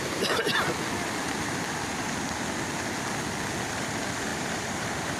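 Rain-swollen mountain river in flood, its muddy water rushing past in a steady, heavy wash of noise.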